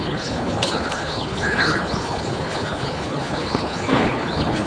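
Small birds chirping over steady outdoor background noise: short rising-and-falling chirps repeating every fraction of a second. A single sharp click comes a little past halfway, and a brief louder noise follows about four seconds in.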